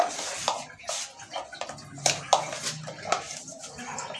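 Irregular light clicks and scrapes of a spoon against a container as dry yeast is scooped out and measured.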